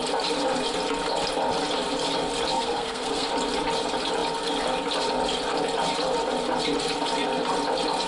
Mont-Saint-Guibert, Belgique - The gutter
It's raining since a long time. We are here at the town hall and the library. A gutter is making strange noises with the rain. This is recorded with two contact microphones sticked on each side of the gutter.
Mont-Saint-Guibert, Belgium